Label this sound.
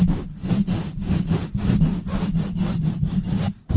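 microphone rubbing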